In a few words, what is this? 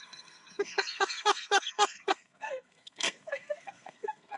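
laughter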